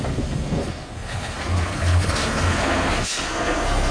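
Rumbling, rattling noise of a heavy motor vehicle, with a few low thuds near the middle. It dips briefly about three seconds in and returns as a steadier low rumble.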